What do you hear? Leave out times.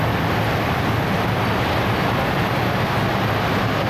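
Engines of heavy armoured military vehicles running as a column drives past, a steady low drone.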